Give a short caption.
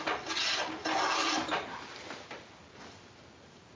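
Hand plane taking shavings off the edge of a wooden drawer side, in runs of quick rasping strokes with short pauses between them, to fit the drawer to its opening.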